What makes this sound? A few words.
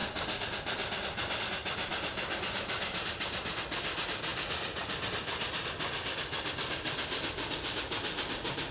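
steam locomotive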